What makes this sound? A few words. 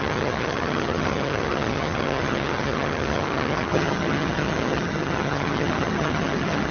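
rain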